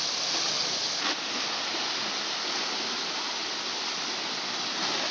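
Steady rush of water from a swollen, muddy stream pouring over a small concrete weir.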